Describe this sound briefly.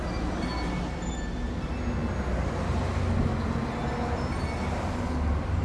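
Street traffic.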